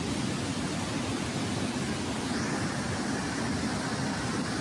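Muddy flash-flood water, brought down by sudden torrential rain, rushing steadily and loudly as an even, low rumbling wash, with a brighter hiss coming in about halfway through.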